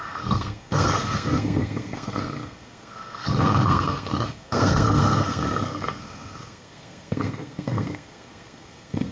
Sound effects > Human sounds and actions
Heavy snoring
An adult (62) snoring heavily with plenty of mucus and a short apnea moment between 0´52" and 1´03". Snores are heavy most of the time but breathing begins to improve from 2´32" until the end.